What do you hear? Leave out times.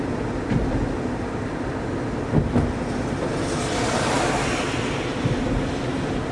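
Car driving, heard from inside the cabin.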